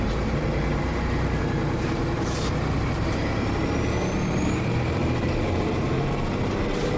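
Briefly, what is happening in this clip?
Dennis Trident 2 double-decker bus running under way, heard from inside the saloon.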